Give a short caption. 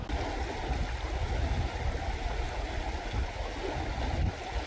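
Shallow river water running past stone bridge piers, a steady rushing hiss, with wind gusting on the microphone. The background changes abruptly several times.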